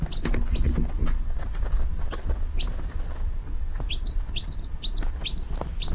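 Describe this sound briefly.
Quail chick peeping.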